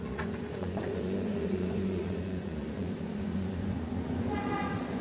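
Steady low hum of running machinery, with a few light clicks in the first second and a short higher-pitched tone near the end.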